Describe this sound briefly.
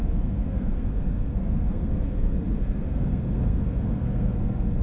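Steady car noise heard from inside the cabin while driving: a low engine hum over tyre and road rumble.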